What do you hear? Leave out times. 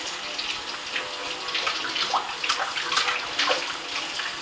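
Bath water splashing and sloshing in a stainless steel kitchen sink as a baby paddles his hands in it: many small, sharp splashes over a steady watery hiss.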